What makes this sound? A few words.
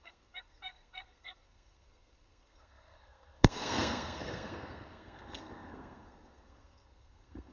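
shotgun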